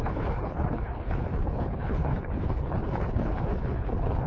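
Loud, steady wind buffeting the microphone of a camera riding on a moving dog sled, a low rumbling rush with no let-up.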